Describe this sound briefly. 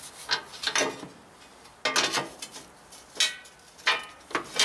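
Metal mower parts being handled and fitted.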